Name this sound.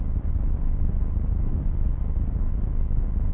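quadcopter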